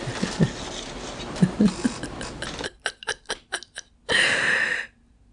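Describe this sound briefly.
A woman laughing.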